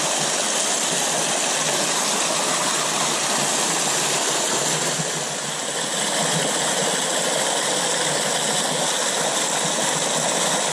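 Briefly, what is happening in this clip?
Small rocky stream rushing steadily through a narrow rock chute.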